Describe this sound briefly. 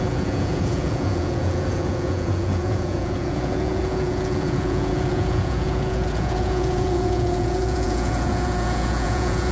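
Volvo diesel engine of a McCloskey J35 tracked jaw crusher running steadily, with a constant whine over the low engine rumble.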